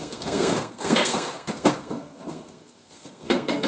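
Steel sheet-metal parts of an old mechanic's creeper being handled and fitted together: irregular scraping and rattling of thin steel, with a sharp clank a little under two seconds in and another burst of clatter near the end.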